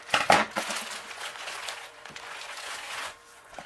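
Clear plastic air-bag packaging crinkling and crackling as it is handled and pulled off a rolled diamond-painting canvas. The loudest crackle comes about half a second in, and the rustling dies down a little after three seconds.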